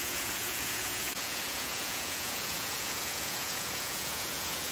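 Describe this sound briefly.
Waterfall and stream water rushing steadily.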